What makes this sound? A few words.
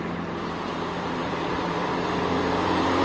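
car engine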